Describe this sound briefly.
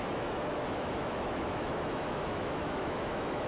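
Onboard sound of an E-flite P-47D Thunderbolt RC model in flight: a loud, steady rush of propeller wash and wind over the camera's microphone, with a faint motor note that drifts slightly in pitch.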